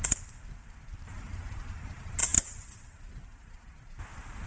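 BB gun shots aimed at a plastic LEGO fort: short, sharp cracks, one just after the start, a quick double about halfway through, and one more at the end.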